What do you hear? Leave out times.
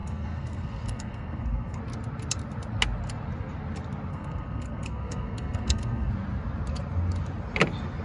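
A ratchet clicking in short bouts as it tightens the small hold-down bolt of an ignition coil on a Ford 6.8 V10.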